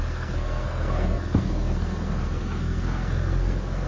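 A boat's outboard motor running steadily at low speed, a low, even hum, with one light knock about one and a half seconds in.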